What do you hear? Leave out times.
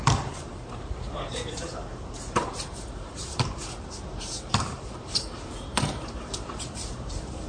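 A basketball bouncing on a concrete court in a pickup game: dribbles and bounces come as sharp thuds at irregular intervals, with players' voices calling out between them.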